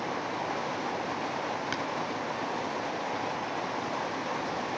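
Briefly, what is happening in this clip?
Steady rushing noise that holds an even level throughout.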